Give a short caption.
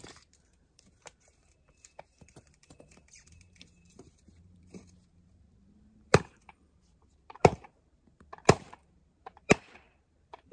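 Kindling being split on a wooden chopping block.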